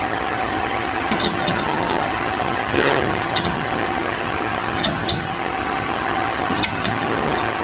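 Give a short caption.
Automated thread-checking machine running with a steady hum and a constant tone, broken by scattered clicks and knocks of metal parts being handled.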